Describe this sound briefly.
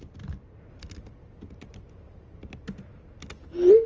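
Long fingernails tapping on a phone's touchscreen in irregular clicks, like typing.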